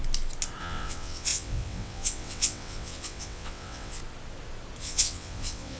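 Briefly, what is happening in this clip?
Wheat pennies clicking against one another as they are handled one by one, a scattered run of faint, light clicks.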